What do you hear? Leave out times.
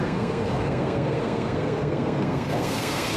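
Midosuji Line subway train running along the platform, its wheels clattering on the rails with a steady tone underneath.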